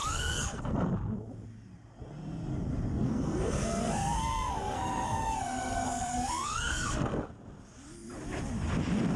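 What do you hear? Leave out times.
Brushless motors and T-Motor 5138 propellers of a 6S FPV quadcopter whining, the pitch sweeping up and down with the throttle.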